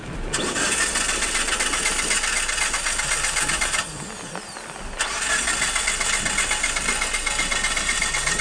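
Starter motor of a Mitsubishi Lancer Evolution rally car cranking, heard from inside the cabin, in two long attempts with a short pause between them, the engine not catching: the car has stalled after a spin.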